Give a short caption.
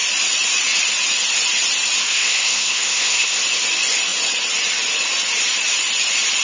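Large band saw running and cutting a wooden cricket-bat blank as it is fed through the blade: a loud, even, unbroken noise.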